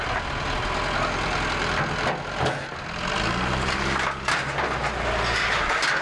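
A heavy vehicle's engine running, its pitch climbing for a stretch in the middle, with a few sharp knocks among it.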